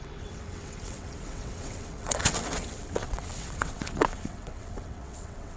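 Steady low wind rumble on the microphone. About two seconds in, a rustling burst of handling noise, then a few sharp clicks over the next two seconds, as a small bass is let go and the fishing rod is taken up again.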